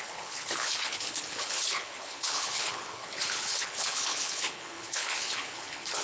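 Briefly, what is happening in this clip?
Footsteps on small loose rocks on a cave floor, an uneven run of crisp steps with a reverberant echo.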